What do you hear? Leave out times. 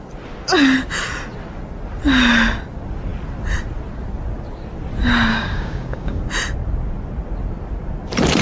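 A young woman crying.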